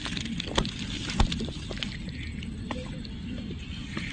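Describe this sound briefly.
Dry straw crackling as it is shifted, a few sharp clicks.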